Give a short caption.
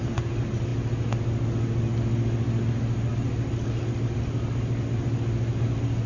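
Steady low mechanical hum of a reef aquarium's running pumps, with a few faint ticks.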